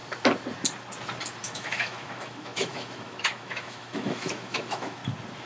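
Scattered light clicks and knocks, the small handling noises of a pause in a classroom.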